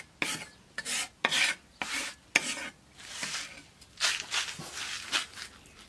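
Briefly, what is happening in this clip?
Steel meat cleaver scraping and sliding on a wooden chopping block while cutting snakehead fish fillets.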